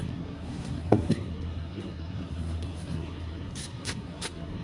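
Short hissing puffs from a hand-held aerosol spray can misting colour onto stained wood: one early, one just after a second, and three quick ones near the end. A single knock about a second in, over a steady low hum.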